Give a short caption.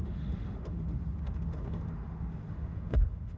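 A low steady rumble.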